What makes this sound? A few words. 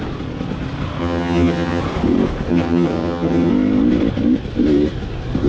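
dirt bike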